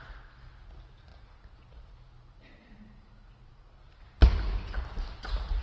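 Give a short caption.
Table tennis rallies.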